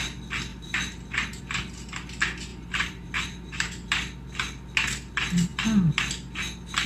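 Handheld pepper grinder twisted over and over, grinding peppercorns with a gritty crunch about three times a second.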